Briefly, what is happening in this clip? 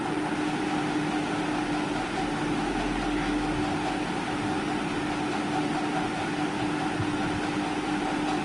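Batter-coated chicken pieces deep-frying in hot oil: a steady sizzle over a constant hum.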